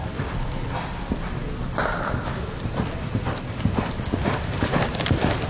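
Horse's hoofbeats on the arena's dirt footing as it lopes, the strikes growing louder and quicker over the last few seconds. A brief falling sound comes about two seconds in.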